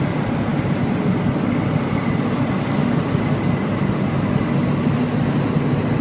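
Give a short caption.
Tugboat's diesel engine running steadily as it tows a concrete bridge pontoon: an even, low drone with a constant hum.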